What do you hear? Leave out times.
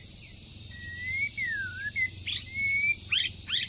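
A songbird singing a long, varied series of whistled phrases.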